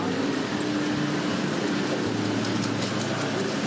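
Street traffic noise with the steady hum of a running vehicle engine.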